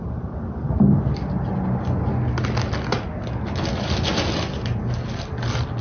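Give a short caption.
Thin plastic bag crinkling in irregular handfuls as shortening is spooned into it and the bag is handled.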